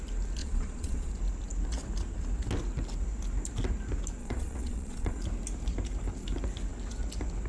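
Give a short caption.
Two people eating rice and chicken by hand: chewing and fingers working rice on plastic plates.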